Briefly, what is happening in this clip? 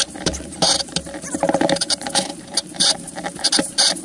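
Footsteps crunching through dry fallen leaves, mixed with rubbing and knocking of a pole-held camera: a dense, irregular run of crackles and scrapes.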